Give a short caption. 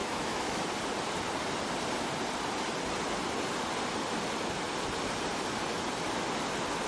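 Whitewater rapids rushing steadily and loudly, an even, unbroken sound of churning river water.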